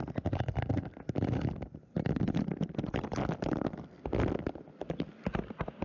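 Freeze-dried dog food pellets poured into a fabric collapsible dog bowl, rattling and knocking as they land close by, with low thuds and a dense run of irregular clicks.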